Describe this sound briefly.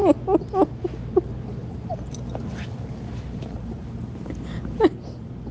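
Stifled laughter.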